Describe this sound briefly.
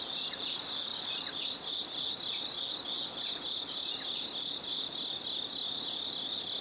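Insects trilling: a steady, rapidly pulsing high chirr that carries on unbroken.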